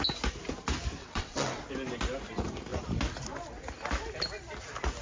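Inflatable rubber playground balls bouncing and smacking on a hard shop floor and being thrown, about ten irregular sharp slaps.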